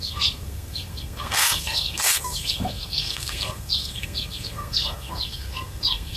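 Two short hisses of an aerosol spray can sprayed through its red extension straw onto rusty pliers, about half a second apart, early in the second half of the second second. Faint bird chirps run in the background.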